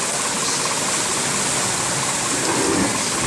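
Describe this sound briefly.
Heavy wind-driven rainstorm: rain falling in a steady, dense hiss while strong wind blows.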